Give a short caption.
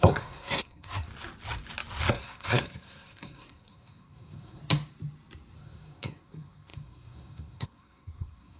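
Kitchen knife cutting a whole cabbage on a wooden cutting board.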